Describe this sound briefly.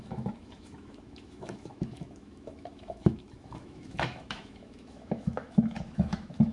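Great Dane chewing and gnawing a raw deer shank.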